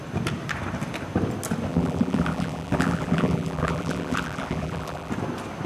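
Hoofbeats of a Welsh pony cantering on the sand footing of an indoor arena: a run of low thuds at an even rhythm, with light clicks above them.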